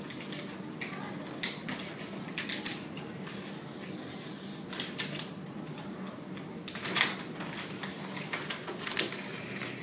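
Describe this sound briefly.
Protective paper backing being peeled off a ripple tank's angled panel and handled.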